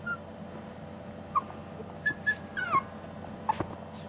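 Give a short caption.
Border Collie puppies whimpering.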